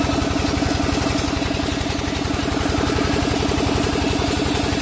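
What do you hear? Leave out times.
Sawmill band saw running steadily as a timber beam is fed through it: a continuous machine drone with a steady hum.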